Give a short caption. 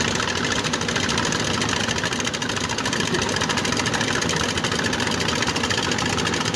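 Diesel engines of sand dump trucks running and idling steadily.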